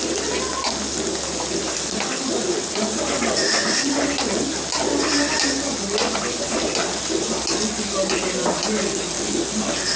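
Sticks of food shallow-frying in oil in a metal wok, a steady sizzle, while a metal slotted turner moves them about, scraping and clicking against the pan. Several sharp clicks, most of them in the middle.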